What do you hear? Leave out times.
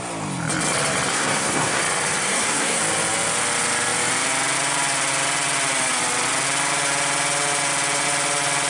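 Suzuki Satria 125cc two-stroke drag bike running through an aftermarket expansion-chamber exhaust.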